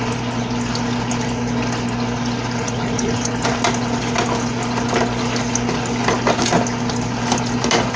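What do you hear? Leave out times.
Small water pump humming steadily, with water trickling.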